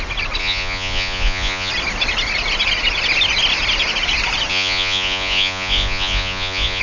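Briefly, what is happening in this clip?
Steady low rumble of wind on the open shore.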